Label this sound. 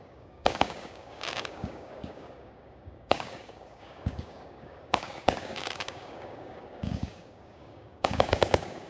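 fireworks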